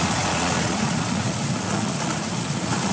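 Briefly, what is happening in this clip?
Propeller airplane's engine running at low taxi power, a steady engine hum over a broad hiss.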